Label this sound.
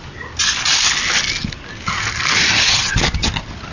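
leaves rustling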